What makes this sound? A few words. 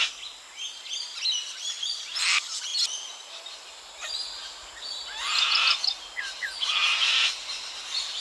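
cockatoo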